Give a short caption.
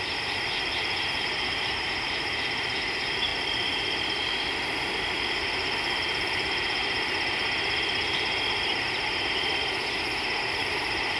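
Steady insect chorus, a continuous high chirring with some stretches briefly louder, over a constant low rumble of background noise.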